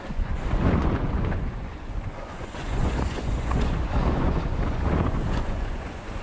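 Wind buffeting the microphone of a mountain bike rolling over a rocky, loose desert trail, with tyres on gravel and scattered clicks and knocks from the bike over the rocks. The rush grows louder about half a second in.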